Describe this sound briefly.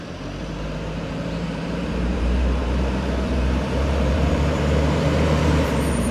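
WhiteGMC WX64 garbage truck's L10G natural-gas engine revving hard, again and again, climbing and falling in several long runs as it powers the Amrep rail-arm side loader.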